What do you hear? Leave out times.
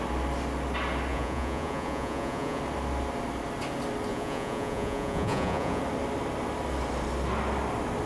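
3000-ton hot forming press running with a steady multi-tone machine hum while its upper die lowers onto a red-hot steel plate to press a dished tank head. Scattered metallic knocks ring out over the hum.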